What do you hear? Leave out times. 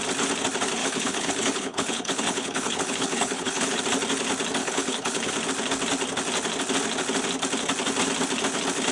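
Teletype Model 33 teleprinter being typed on, its keyboard and print mechanism clattering in a fast, continuous chatter as each character is printed, over the steady hum of its running motor.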